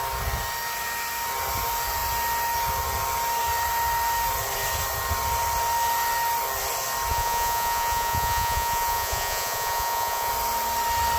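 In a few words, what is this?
power tool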